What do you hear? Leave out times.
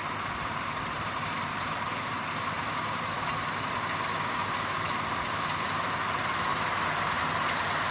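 Agriunion cab rice combine harvester at work, its engine and machinery running steadily with a constant loud mechanical noise.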